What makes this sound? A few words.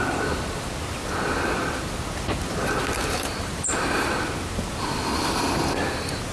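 breathing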